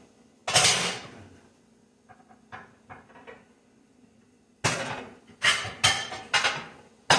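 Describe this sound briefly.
Kitchen clatter: irregular knocks, clinks and bangs of dishes, utensils and cabinet doors being handled at a counter, coming in clusters with short pauses between.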